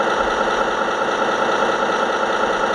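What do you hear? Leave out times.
Radio-controlled model truck's sound module playing a steady diesel idle.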